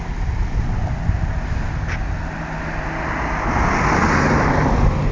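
A car passing on the road, its tyre and engine noise swelling and fading about three and a half seconds in, over a steady low rumble.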